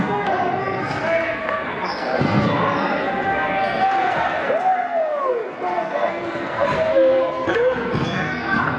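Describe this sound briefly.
Basketball game sound on a hardwood gym floor: the ball bouncing and sneakers squeaking in short glides, with voices calling out across the hall.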